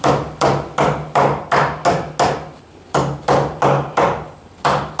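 Claw hammer tapping loose wooden wedges back into the joint of an old wooden door to tighten it up. The strikes come quickly, about three a second, in runs with a short break just before halfway.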